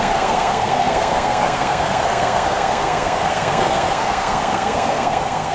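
Stream water rushing steadily over rocks.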